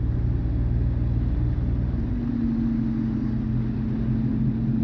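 Jet ski engine running steadily while cruising over calm water, with a low rumble; about one and a half seconds in, its note shifts to a steady higher hum.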